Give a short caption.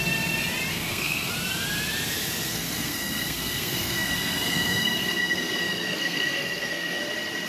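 Bombardier M7A electric multiple unit pulling away.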